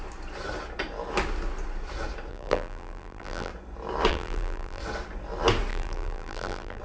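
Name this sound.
spin mop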